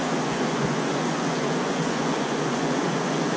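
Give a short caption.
Steady rushing noise with a low hum from a large aquarium's aeration equipment, air bubbling up through the tank.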